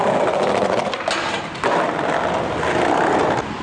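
Skateboard wheels rolling over a stone-paved surface: a loud, steady, rough rolling rumble that drops away sharply about three and a half seconds in.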